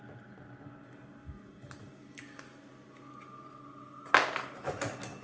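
Small plastic doll accessories handled in the box: a sharp clack about four seconds in, followed by a few quicker clicks, over a faint steady low hum.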